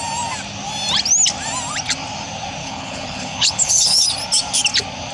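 Young long-tailed macaques giving high-pitched squeals that rise and fall sharply, in a short bout about a second in and a longer, busier cluster around four seconds in.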